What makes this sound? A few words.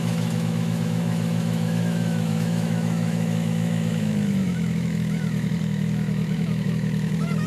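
engine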